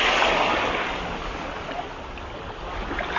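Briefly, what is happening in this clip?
Small waves breaking and washing up a sandy beach.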